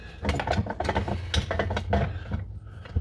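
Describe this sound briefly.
Scattered metallic clinks and knocks of bolts and hand tools against a jet boat's jet pump housing as its mounting bolts are lined up and threaded in by hand.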